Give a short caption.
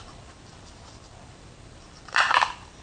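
Plastic wrapping crinkling and polystyrene packing blocks rubbing as they are handled.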